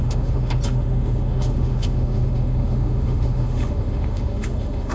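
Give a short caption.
Close-miked chewing of a folded pizza sandwich.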